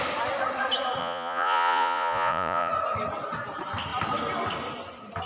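A basketball game in play: the ball bouncing on the court floor, players' footfalls, sneakers squeaking (a drawn-out squeak about one and a half seconds in), and players' voices calling out.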